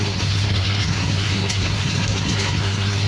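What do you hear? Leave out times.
Pumpkin-dough twists deep-frying in hot cooking oil in a frying pan: a steady crackling sizzle over a low steady hum.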